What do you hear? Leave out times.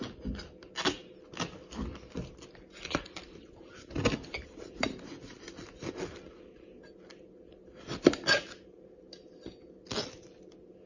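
Kitchen knife cutting through pineapple rind and flesh and knocking on a plastic cutting board: irregular cutting strokes and taps, with a faint steady hum underneath.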